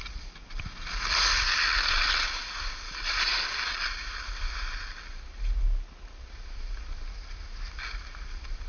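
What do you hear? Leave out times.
Atomic skis swishing and scraping through snow in a series of turns, over a steady low rumble.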